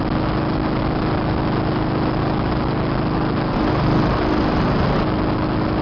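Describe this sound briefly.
Motorcycle engine running steadily at highway cruising speed, with a constant rush of wind over the microphone.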